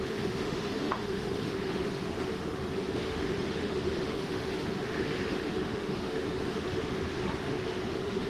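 Lamb, onion and carrot stir-frying in oil in a frying pan, sizzling steadily as they are stirred with a wooden spatula, with a few faint ticks of the spatula against the pan.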